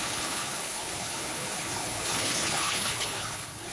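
Flambé on a hot teppanyaki griddle: alcohol flaring up and sizzling in a steady hiss, which swells louder for about a second around two and a half seconds in.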